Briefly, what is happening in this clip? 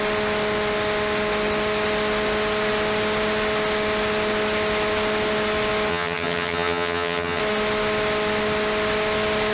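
RCTimer 5010 630KV brushless motor on 4S spinning the delta wing's propeller in cruise: a steady whine with several overtones over a rushing air hiss on the onboard camera's microphone.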